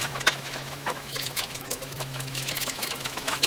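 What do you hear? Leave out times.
Irregular light clicks and taps of hand work under a car during an oil change, over a faint steady low hum.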